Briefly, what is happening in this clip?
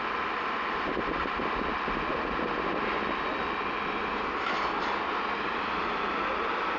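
Steady machinery noise.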